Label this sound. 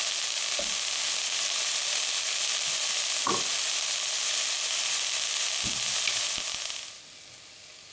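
frying food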